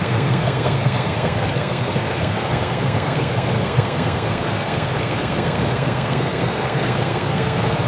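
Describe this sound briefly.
Irrigation channel water flowing, a steady, even rush with no change.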